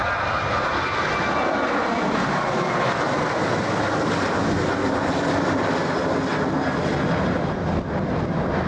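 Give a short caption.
Boeing 737-800's CFM56 turbofan engines at takeoff thrust as the jet climbs out.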